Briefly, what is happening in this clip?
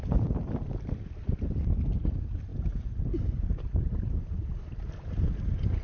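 Wind buffeting an action camera's microphone, a loud, constantly fluctuating low rumble, with small waves washing against the rocks of a breakwater.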